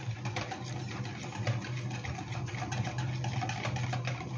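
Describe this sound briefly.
Wire whisk beating eggs in a plastic bowl.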